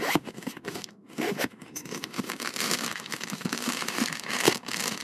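Soft fabric tripod carrying case being opened and handled by hand, with irregular rustling and crinkling that becomes continuous after about two seconds and a sharp snap a little before the end.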